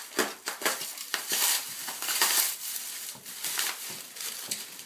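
Clear plastic bag and bubble wrap crinkling and crackling as they are pulled and squeezed open by hand, in irregular bursts that are loudest about two seconds in.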